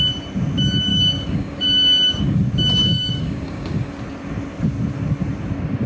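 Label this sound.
train door alarm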